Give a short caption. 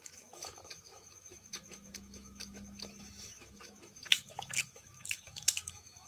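Close-miked chewing and wet mouth sounds of a soft, syrupy kala jamun being bitten and eaten.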